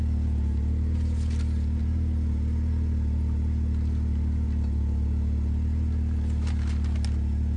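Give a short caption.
Side-by-side UTV engine slowing.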